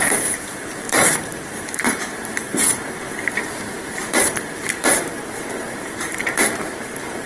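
Metal spoon knocking and scraping against a metal pot while skimming foam off boiling soup: about eight short clinks at uneven intervals, the loudest nearly a second in.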